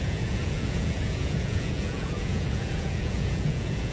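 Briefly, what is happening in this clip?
Wind buffeting the microphone on an open seashore: a steady low rumble with an even hiss of sea and air above it.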